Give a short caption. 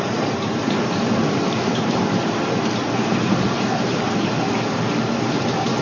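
Tap water running steadily onto a plastic cutting board while a fish is rinsed and scraped with a knife under the stream, with a few short knocks and scrapes.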